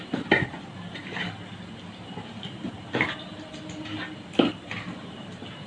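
Hands squeezing and turning raw chicken drumsticks in a thick spice marinade on a steel plate: faint wet squishing and rubbing, with a few sharp clicks as pieces knock against the plate.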